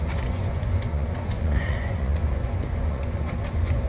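Scattered soft clicks and rustles of Pokémon trading cards and card packs being handled, over a steady low hum.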